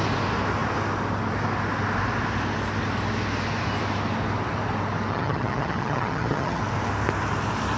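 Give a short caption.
Road traffic with a steady low engine hum and a few light clicks.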